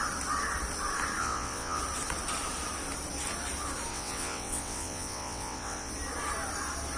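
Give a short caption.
Crows cawing in repeated faint bursts, over a steady high-pitched whine.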